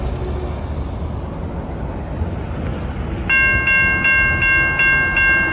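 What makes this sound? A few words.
crossing bell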